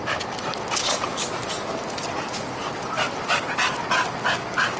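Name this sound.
dog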